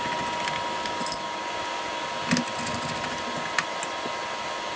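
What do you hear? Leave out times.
Scattered sharp clicks from a hand screwdriver turning screws into the plastic housing of a 1972 Chevrolet C10 instrument cluster, over a steady low hiss with a faint high whine.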